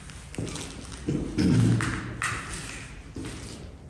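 Scattered footsteps and light knocks on a debris-strewn concrete floor as someone walks away, with a louder, lower scuff about one and a half seconds in, growing fainter toward the end.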